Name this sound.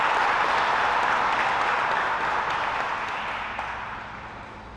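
applause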